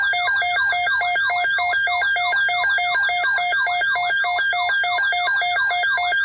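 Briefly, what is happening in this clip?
Midland NOAA weather radio sounding its alert for a severe thunderstorm watch.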